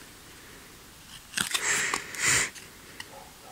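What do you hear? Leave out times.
Trading cards being handled: a few light clicks as cards are picked up off the pile.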